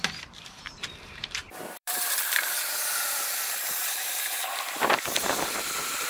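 A stick stirring inside a plastic water jug, scraping in the neck and churning the water to mix diatomaceous earth into it. A few light clicks come first, then a steady rasping from about one and a half seconds in.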